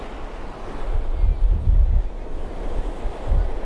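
Ocean surf washing on the beach, with wind buffeting the microphone in a low rumble that gusts hardest around the middle and again near the end.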